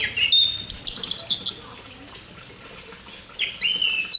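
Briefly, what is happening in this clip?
Chestnut-capped thrush (anis kembang) singing in four bouts of rapid, varied chirps and whistles.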